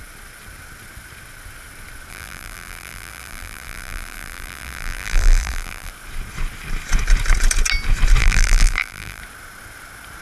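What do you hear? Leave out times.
Bicycle riding over paving stones and kerbs.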